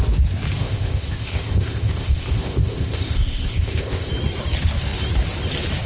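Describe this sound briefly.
Mini Zebu cattle grazing close by: irregular soft low thumps and rustles as they crop the grass and shift their hooves, over a steady high insect chorus.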